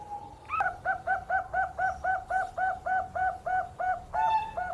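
Bangkok-type zebra dove (perkutut) cooing a fast, even run of short hooked notes, about four a second, for roughly three and a half seconds.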